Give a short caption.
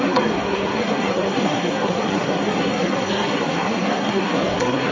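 A trolleybus's electric hum at a steady pitch over city street traffic.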